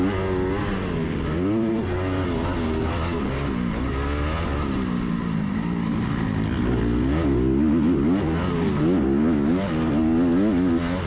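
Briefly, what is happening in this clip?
Motocross dirt bike engine under race load, its pitch rising and falling over and over as the rider works the throttle around the track.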